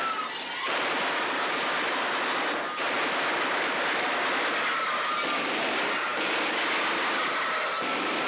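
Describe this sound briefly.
Sustained automatic gunfire from a film shootout, a dense unbroken clatter of shots and bullet impacts, with people screaming over it now and then.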